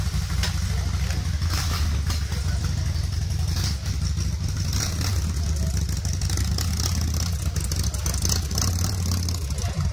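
Harley-Davidson Softail Breakout's V-twin engine idling steadily.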